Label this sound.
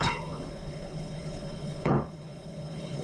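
frying pan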